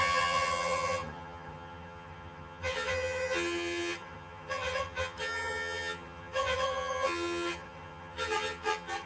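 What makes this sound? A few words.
truck horn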